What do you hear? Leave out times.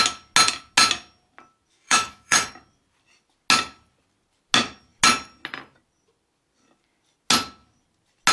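Blacksmith's hand hammer striking hot steel on an anvil in short runs of sharp, ringing blows, light straightening blows on a forged fire poker's shaft.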